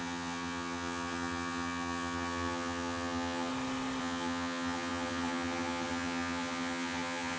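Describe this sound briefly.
Suzuki Hayabusa's inline-four engine pulling hard under full acceleration at high speed.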